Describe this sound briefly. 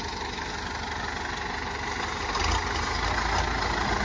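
Belarus tractor diesel engines running under load as one tractor, chained to another, tows a loaded cassava wagon up out of muddy ruts.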